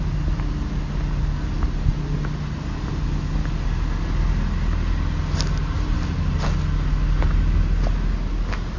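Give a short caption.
A motor vehicle's engine running, a steady low hum.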